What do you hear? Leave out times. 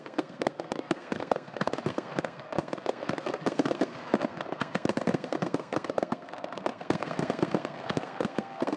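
Fireworks going off in a dense, unbroken barrage of rapid pops and crackles.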